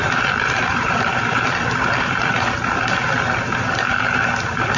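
Hand-cranked Knit Picks yarn ball winder whirring steadily as it winds yarn into a cake, pulling it off a spinning wooden umbrella swift.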